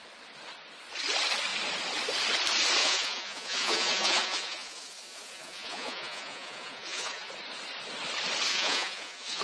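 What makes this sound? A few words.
waves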